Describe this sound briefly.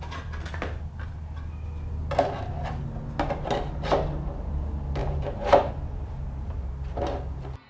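A steady low hum with about half a dozen sharp knocks and clatters of hard parts being handled.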